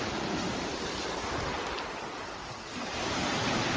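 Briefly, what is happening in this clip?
Sea waves breaking and washing up a pebble beach.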